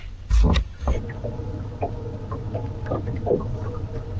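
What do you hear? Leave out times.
Electric bow-mounted trolling motor on a bass boat humming steadily.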